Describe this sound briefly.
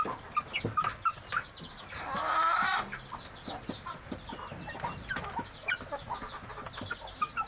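Young native chickens (ayam kampung) cheeping and clucking as they peck at feed, with many quick taps of beaks on a plastic feeder tray.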